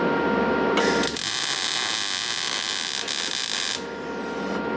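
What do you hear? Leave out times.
Electric arc welding on a snowblower's steel frame.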